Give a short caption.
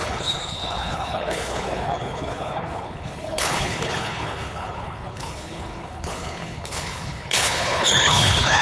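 Doubles badminton rally: sharp racket strikes on the shuttlecock at irregular intervals, with sneakers squeaking on the court floor, echoing in a large hall.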